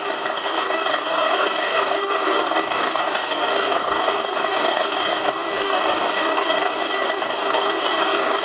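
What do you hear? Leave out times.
Bench drill press running steadily, spinning an M6 threaded rod down onto a stationary 3 mm drill bit to bore out its centre: a motor hum with a rasping metal-cutting sound.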